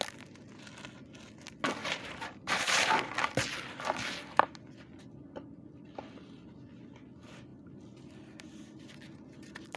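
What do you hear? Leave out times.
Hands crumbling and squeezing lumps of dry, powdery dirt and sifting the powder through the fingers, a crunchy crackling in uneven bursts.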